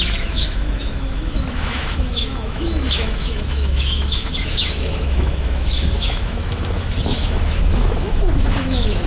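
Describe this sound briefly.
Small birds chirping: short high calls scattered through, over a low steady background rumble.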